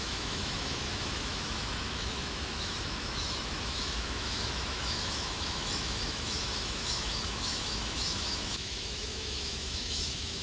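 Steady outdoor background noise with a deep rumble. Its tone shifts about eight and a half seconds in.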